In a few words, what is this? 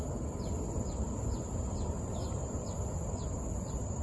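insects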